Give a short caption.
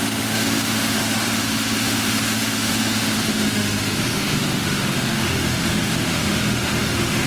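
The four Rolls-Royce Merlin V12 engines of an Avro Lancaster bomber running together during a ground engine run, a loud, steady sound of engines and propellers.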